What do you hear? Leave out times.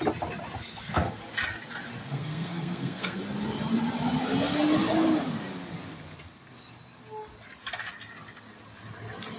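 Automated side-loader garbage truck at work: a few clanks as the arm sets an emptied cart back down.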